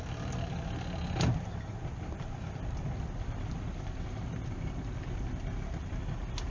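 Two-stroke outboard motor idling steadily as the boat comes in to the dock, with one sharp thump about one and a half seconds in.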